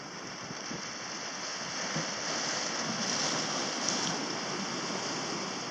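Sea water lapping close by, with wind on the microphone: a steady rushing noise that swells slightly in the middle.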